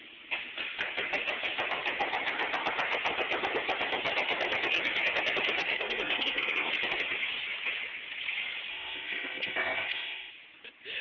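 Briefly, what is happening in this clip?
Large bubble wrap popping under a forklift's tyres.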